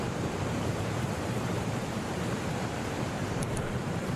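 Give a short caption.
Loud, steady rush of muddy floodwater and heavy rain, a dense noise without a break that changes abruptly a few times.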